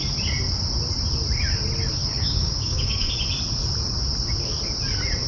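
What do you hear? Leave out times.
Steady high-pitched insect chorus, cricket-like, with scattered short bird chirps over a constant low rumble.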